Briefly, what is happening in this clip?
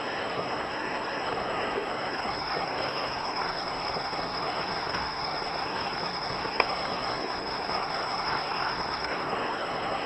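Insects trilling in a steady high, even tone that breaks off briefly now and then.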